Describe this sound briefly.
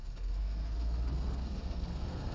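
Hummer H2's V8 engine running as the truck drives close by through thick mud, its tyres churning the mud.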